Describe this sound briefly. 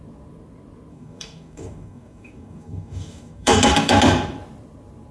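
Metal kitchen utensils being handled.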